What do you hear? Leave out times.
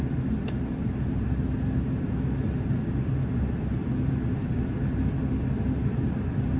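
Airliner cabin noise during the approach: a steady low rumble of jet engines and airflow.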